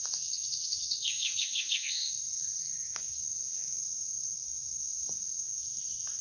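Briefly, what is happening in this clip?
Steady high-pitched insect chorus in the forest.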